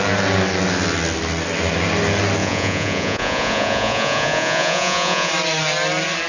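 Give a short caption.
Several small underbone racing motorcycles running at high revs, their engine notes rising and falling as they brake, shift and accelerate through a corner.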